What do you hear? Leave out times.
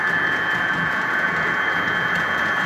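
Model train running on the layout's track.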